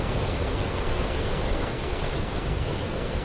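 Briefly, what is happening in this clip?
Steady, loud rushing noise with a heavy low rumble.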